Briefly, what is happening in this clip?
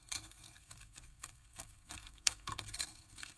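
A small screwdriver scraping and prying at the rusty metal body of a pre-war Märklin model locomotive as it is taken apart by hand. The scraping and rubbing come in short spells.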